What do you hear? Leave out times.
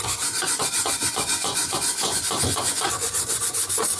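A brush scrubbing wet steel parts in a metal pan, working a cold bluing liquid into them.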